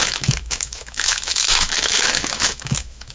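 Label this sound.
card pack wrapper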